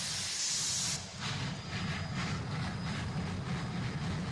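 Three Shay geared steam locomotives working together under load: a loud hiss of steam cuts off suddenly about a second in, giving way to heavy, rapid exhaust chuffing over a deep rumble.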